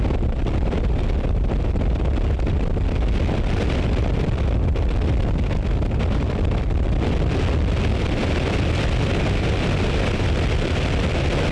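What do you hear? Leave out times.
Car driven at speed on track: engine noise and wind rushing over an outside-mounted camera microphone.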